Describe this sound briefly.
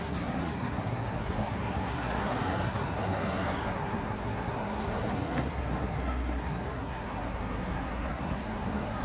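Steady city street traffic noise.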